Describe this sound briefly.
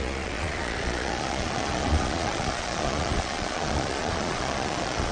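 Rushing water of a rocky mountain river cascading over boulders, a steady rush.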